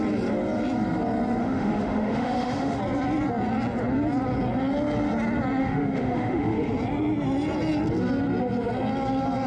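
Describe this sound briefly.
Several Volkswagen Beetle-based autocross cars racing on a dirt track, their air-cooled flat-four engines revving up and down continuously, several at once.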